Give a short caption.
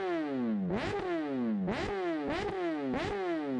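Honda CBR1000RR inline-four engine through a LeoVince titanium full exhaust, revved hard in a run of about eight quick throttle blips, each rising sharply and falling back.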